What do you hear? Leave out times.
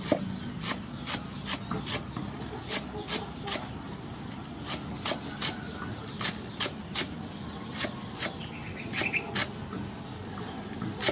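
Cleaver chopping green onions on a wooden chopping board.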